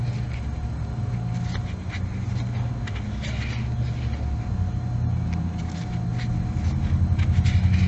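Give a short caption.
Crochet hook and yarn working stitches.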